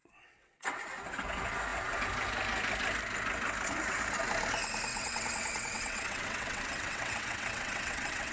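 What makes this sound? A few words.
boat engine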